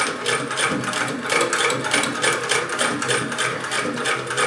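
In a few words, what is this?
sewing machine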